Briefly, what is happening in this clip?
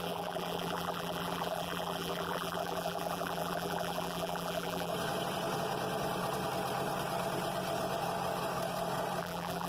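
Scroll saw running steadily, its reciprocating blade cutting slowly through thick wood to saw out a bowl ring.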